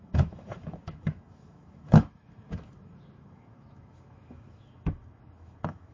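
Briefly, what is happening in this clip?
Plastic clacks and knocks from a blue plastic storage tub's lid being handled, unclipped and lifted off: about a dozen sharp, irregular hits.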